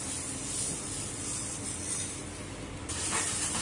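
Coconut milk and agar-agar mixture boiling in a pan, a steady bubbling hiss. About three seconds in, a wooden spatula starts stirring the sugar in, with short scrapes against the pan.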